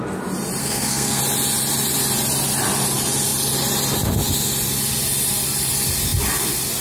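Steam locomotive 3801, an NSWGR C38-class streamlined Pacific, venting steam from the top of its boiler with a loud, steady hiss. The hiss starts about half a second in.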